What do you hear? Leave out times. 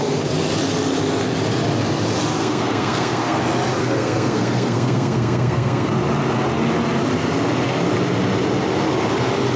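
A pack of dirt-track street stock race cars racing, their engines making a loud, continuous din that swells and wavers in pitch as cars pass and go through the turns.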